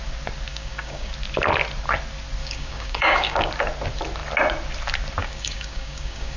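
Close-miked mouth sounds: wet lip smacks and tongue clicks while tasting. There are three louder smacks about a second and a half apart, with small clicks between.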